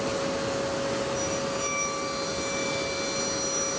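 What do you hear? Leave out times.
Morbidelli SCM M 100 CNC processing centre's 5-axis spindle machining a wooden panel: a loud, steady machine hum with a constant whine.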